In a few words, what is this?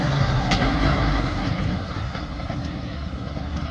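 truck engine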